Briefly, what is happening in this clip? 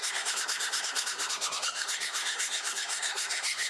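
Drum improvisation on a drumhead.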